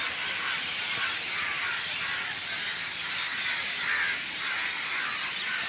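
A flock of many birds calling at once in the trees: a dense, continuous chorus of overlapping high chirps with no single call standing out.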